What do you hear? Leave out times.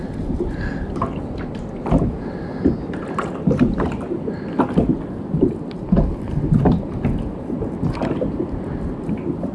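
Small waves slapping and lapping against the hull of a small plastic boat, with irregular light knocks and splashes.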